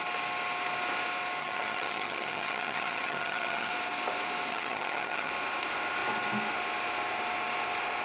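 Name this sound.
hum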